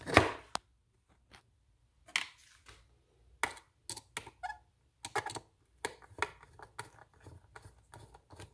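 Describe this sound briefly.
Screwdriver and hard plastic battery housing being worked and handled during disassembly: scattered clicks and light knocks.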